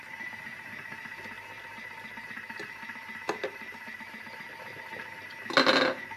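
Thermomix food processor running with a steady motor hum and whine as it cooks soup. A couple of light clicks, then a short loud plastic clatter near the end, as the measuring cup in the lid opening is handled and set in place.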